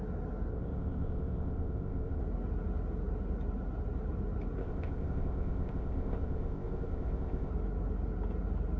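Steady low rumble inside a parked car's cabin, with a few faint clicks now and then.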